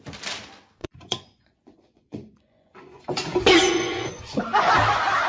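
Laughter starting about three seconds in and carrying on loudly. Before it come scattered soft rustles and one sharp click.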